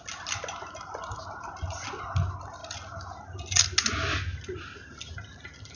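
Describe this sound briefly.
A metal spoon stirs a thick paste of mashed potato, tomato, gram flour and coconut oil in a small ceramic bowl, clinking and scraping against the bowl.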